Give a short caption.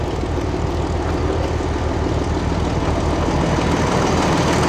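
A DE-class diesel-electric locomotive climbing under load as it passes.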